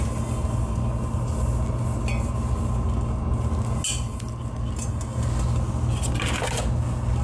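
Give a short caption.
Stainless steel inner pot of an Instant Pot being handled.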